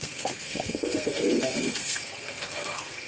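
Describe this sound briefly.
Fancy pigeon cooing.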